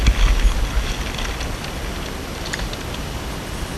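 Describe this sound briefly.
Light splashing and dripping of water against a float tube.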